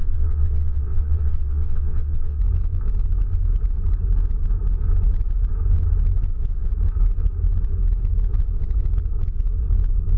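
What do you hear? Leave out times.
Quest velomobile rolling along a rough country lane: the tyres' road noise drums through the gelcoated shell as a loud, steady low rumble, with scattered small clicks.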